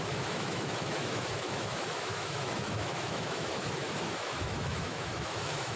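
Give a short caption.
Steady noise of sea surf and wind along a rocky shore, with wind rumbling unevenly on the microphone.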